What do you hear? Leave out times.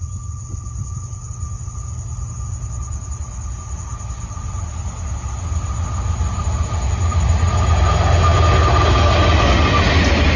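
Approaching Florida East Coast freight train.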